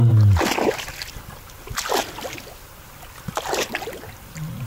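A brown bear's low, drawn-out roar fades out about half a second in, followed by a few soft splashes and sloshes of water as the wet bear climbs out of the river onto the bank.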